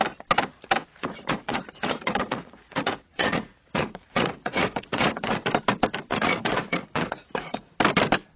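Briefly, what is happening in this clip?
Cleavers chopping chicken feet and a root on thick round wooden chopping boards: a fast, irregular run of sharp chops, more than one cleaver going at once.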